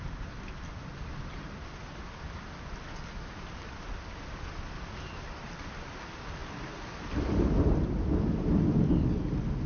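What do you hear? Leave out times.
Rain falling steadily under a low rumble of thunder.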